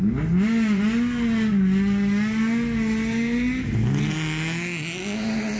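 Ford Escort Mk2 race car's engine revving up sharply as it pulls away, its note rising and wavering with the throttle. About three and a half seconds in, a second race car, a VW Corrado, rolls up with a lower engine note that rises and falls.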